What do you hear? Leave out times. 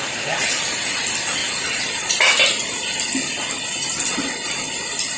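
Steady hiss of falling or running water.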